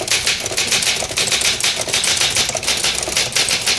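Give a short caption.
Typewriter keys clacking in a quick, irregular run of strikes as text is typed out.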